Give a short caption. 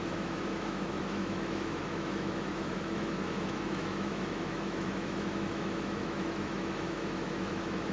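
Steady machine hum: a few steady low and mid-pitched tones over an even hiss, unchanging throughout.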